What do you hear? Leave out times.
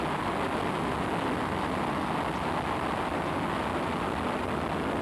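Aerospike rocket engine hot-firing.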